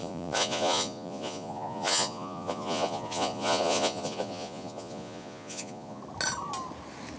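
Sharp metallic clinks and knocks from a stainless steel Firebox folding wood stove being handled, irregularly spaced, the loudest about two seconds in.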